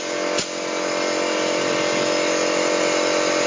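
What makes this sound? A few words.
air compressor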